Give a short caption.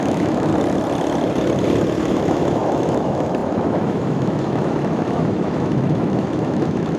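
Steady drone of a car's engine and tyres while driving along a street.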